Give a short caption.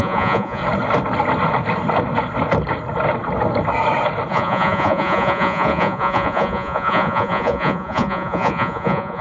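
Water rushing and splashing along the hull of a Laser dinghy sailing fast through chop, with frequent sharp ticks of spray and slaps against the boat.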